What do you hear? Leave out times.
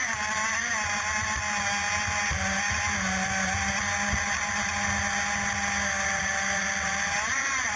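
CMB91RS two-stroke nitro-methanol model boat engine running flat out, a high-revving whine whose pitch dips and recovers several times.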